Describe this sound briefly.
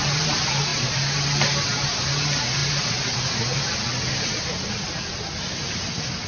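Steady outdoor hiss with a strong high-pitched band, under a low hum that comes and goes.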